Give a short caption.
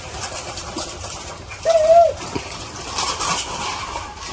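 Baby macaque cooing.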